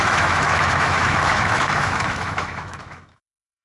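Crowd applauding, a dense even clatter of many hands that fades and then cuts to silence about three seconds in.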